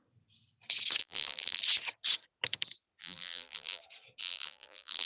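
A run of quick, irregular scratchy rustles and light taps of something being handled, starting about a second in, with one louder rustling thump near the end.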